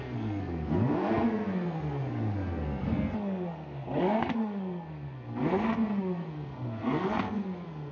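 A car engine revved over and over, about every second and a half: each time the pitch jumps up quickly and then sinks slowly back toward idle.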